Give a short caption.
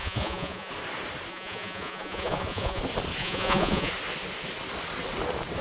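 Strong gusting wind buffeting the microphone over waves breaking into white water along a cruise ship's hull, with winds of 30 to 40 miles an hour.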